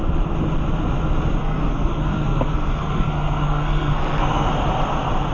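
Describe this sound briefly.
Heard from inside a car's cabin driving through heavy rain: a steady, loud rush of tyres on a wet road and rain on the windshield, over a steady low hum.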